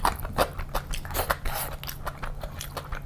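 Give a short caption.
Close-miked chewing and mouth smacking of someone eating fish curry and rice, with a steady low hum underneath.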